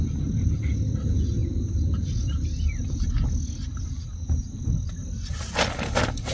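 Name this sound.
crickets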